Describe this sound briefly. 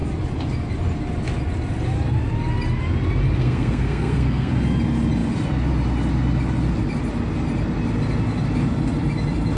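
Interior of an MAN 18.220 single-deck bus on the move: the six-cylinder diesel and drivetrain rumble steadily under a whine.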